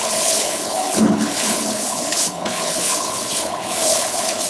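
Hands kneading and pressing sajja (pearl millet) dough in a steel plate, giving a run of soft, uneven rubbing strokes, with one louder thump about a second in.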